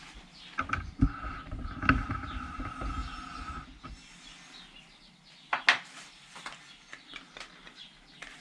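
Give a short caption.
Close handling noises.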